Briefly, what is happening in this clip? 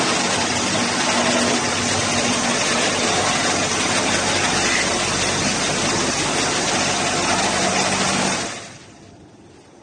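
Touchless car wash machine spraying high-pressure water over a car: a steady hiss of jets and spray with the wash pump's steady hum underneath.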